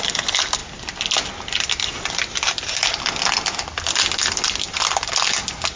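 Plastic wrapper of a salami snack stick crinkling in the fingers as it is picked at and torn open: a run of irregular crackles that dies away near the end.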